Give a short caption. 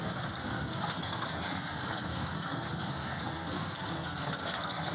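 Massey Ferguson 9500 tractor running under load, driving a small square baler as it picks up and compresses straw into bales, a steady mechanical noise.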